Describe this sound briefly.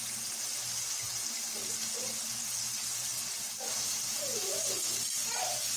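Pork pieces coated in egg and cornstarch sizzling as they deep-fry in oil in a non-stick wok.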